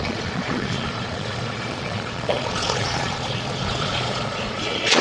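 Street traffic: a steady engine drone over the general noise of passing vehicles. Near the end a couple of loud, sharp knocks break in.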